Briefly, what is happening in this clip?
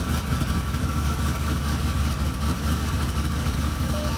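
Cammed, straight-piped Shelby GT500 supercharged V8 being started.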